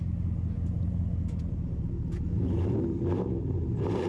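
A 2019 Ram 1500's 5.7-litre Hemi V8 running loud through a 3-inch dual exhaust with a Flowmaster 40 Series muffler in place of the stock muffler and resonator. It idles steadily, then is revved twice in quick succession about halfway in.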